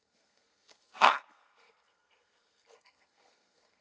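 A yellow Labrador retriever gives one short, loud bark about half a second in; the rest is only faint small sounds.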